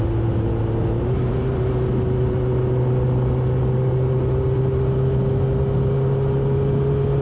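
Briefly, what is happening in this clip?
A 2006 Suzuki GSX-R1000 K6's inline-four engine runs through a full Yoshimura carbon-titanium exhaust while the bike cruises at steady throttle.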